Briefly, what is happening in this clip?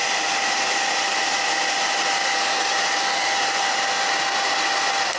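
Philips HP8116 hair dryer running steadily, with the whine of its small fan motor over the rush of air.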